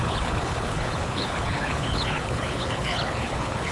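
Birds chirping faintly, short high calls scattered through, over a steady outdoor background noise with a low rumble.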